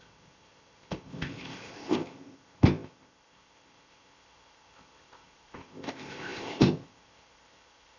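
Stainless-steel folding workbench on steel wall uprights being folded flat against the wall and raised again: each time a rough metal sliding rattle ends in a sharp metal clank, once about two and a half seconds in (the loudest) and again about six and a half seconds in.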